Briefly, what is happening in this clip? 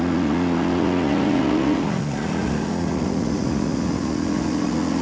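Motorcycle engine pulling away.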